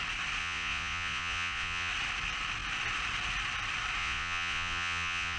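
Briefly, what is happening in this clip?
Motorcycle travelling at a steady speed: an even, unbroken rush of wind and road noise over the low engine rumble.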